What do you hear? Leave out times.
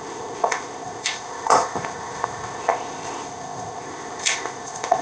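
Wooden stirrer mixing thick white glue and pink food colouring in a glass bowl: irregular sharp clicks and knocks as the stirrer strikes the glass, with soft sticky stirring sounds between them.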